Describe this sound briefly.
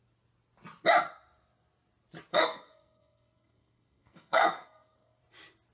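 Golden retriever puppy barking.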